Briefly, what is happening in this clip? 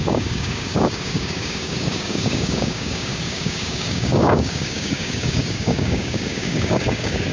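Passenger coaches rolling out of a station, steel wheels rumbling and clattering over rail joints and points.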